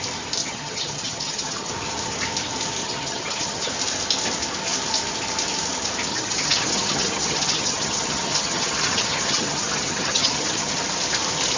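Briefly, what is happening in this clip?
Shower running, its water spraying steadily.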